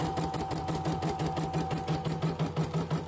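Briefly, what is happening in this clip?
CNY E900 portable embroidery machine stitching on a test run: a rapid, even needle clatter over a steady motor whine.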